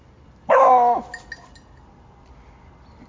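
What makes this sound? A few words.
dog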